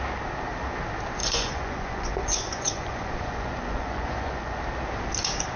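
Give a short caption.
Barber's scissors snipping through wet hair. The cuts come as sharp metallic snips in two runs of several each.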